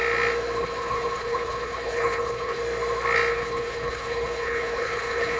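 HVAC vacuum pump running steadily with a constant hum, drawing a vacuum through the manifold gauges and jar to suck brake fluid out of the opened caliper bleeder screw. There are a few brief louder surges of higher sound over the hum.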